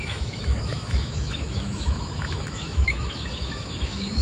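Outdoor ambience after rain: birds chirping now and then, over a steady high insect hum. Dull low bumps come and go underneath.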